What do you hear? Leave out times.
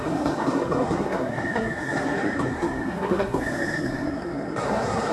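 Electric trains moving through station tracks, wheels clicking over rail joints and points, with a few brief high wheel squeals.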